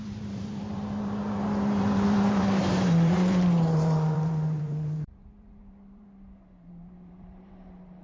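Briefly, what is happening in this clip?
Rally car's engine running hard at steady high revs on a gravel stage, growing louder as it approaches, with a short dip in pitch at its loudest.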